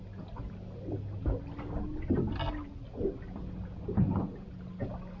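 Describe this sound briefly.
Water slapping and lapping against a small boat's hull as it rocks, with scattered knocks and creaks over a steady low hum.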